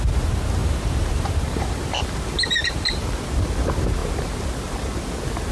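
Peach-faced lovebird giving a quick cluster of high chirps about two and a half seconds in, against near silence with a few faint taps.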